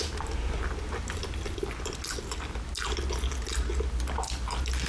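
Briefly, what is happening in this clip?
Close-miked eating: irregular bites and chewing of soft braised pork rolls.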